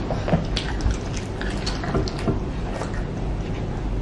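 Children chewing tacos: scattered wet mouth sounds and small sharp clicks over a low steady room rumble.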